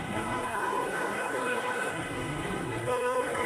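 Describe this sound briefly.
Two long vehicle horn blasts over steady street traffic noise.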